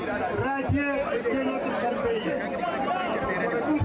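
A large outdoor crowd: many voices talking and calling out at once in a steady hubbub, with no single voice standing out.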